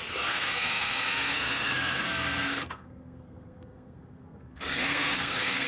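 Cordless drill with a small twist bit drilling a pilot hole through a metal fender flare: the motor whines for about three seconds, stops for about two, then starts again, its pitch dipping briefly as the bit bites into the metal.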